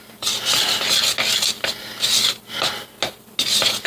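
A metal spoon stirring and scraping flour and sourdough starter together in a mixing bowl, a gritty scraping in repeated strokes broken by sharp clicks of the spoon knocking the bowl.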